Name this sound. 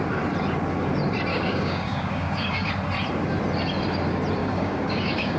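bird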